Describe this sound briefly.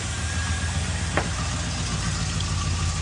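Modified 4-litre Rover V8 in an Alvis TD21 Series 2 idling with a deep, steady rumble.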